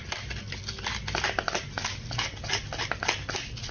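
Hand pepper mill being twisted, grinding black peppercorns: a rapid, continuous crackle of many small crunching clicks that stops near the end.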